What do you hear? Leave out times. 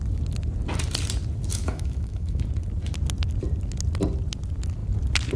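Parchment baking paper rustling and crinkling, with light clicks and taps, as baked shortbread cookies are picked off a baking tray and set on a metal dish.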